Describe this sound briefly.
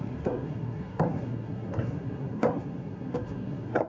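Footsteps climbing a steel staircase.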